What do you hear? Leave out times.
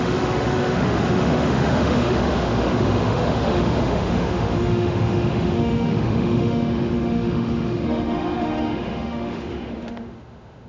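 LORAM rail grinder train passing and moving away: a loud, dense rumble of its engines and wheels on the rails.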